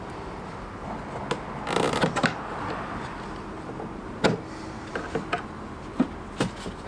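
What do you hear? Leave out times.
Irregular plastic clicks, creaks and scrapes as the glass of a Fiat Ducato van's exterior mirror is forced off its mounting ring.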